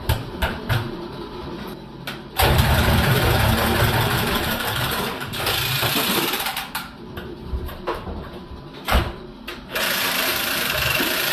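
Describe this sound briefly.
Milwaukee cordless pipe cutter running as it cuts through a shower supply pipe.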